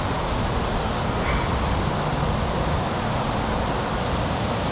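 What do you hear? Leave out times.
Insects singing outdoors.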